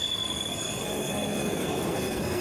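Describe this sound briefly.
Freight train of covered hopper cars rolling past close by: a steady rumble of steel wheels on the rails, with high-pitched wheel squeal.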